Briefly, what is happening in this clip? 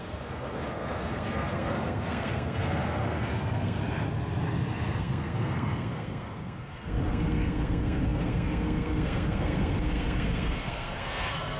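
Airliner jet engines.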